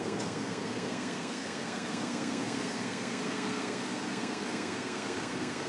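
Steady hum of building ventilation, an even whir with no distinct events.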